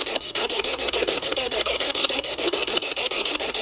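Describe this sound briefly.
Steady radio static hiss from a spirit box sweeping through stations, finely chopped at a fast, even rate.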